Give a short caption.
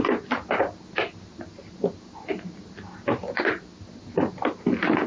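Plastic mailer wrapping of a parcel crinkling and rustling in irregular bursts as it is handled and turned over.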